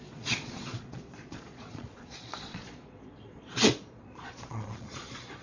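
Dogs at play, one giving two short, sharp barks: one about half a second in and a louder one just before four seconds in, with quieter dog sounds between.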